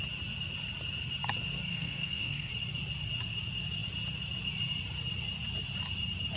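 Steady high-pitched drone of insects, with faint short falling chirps every couple of seconds.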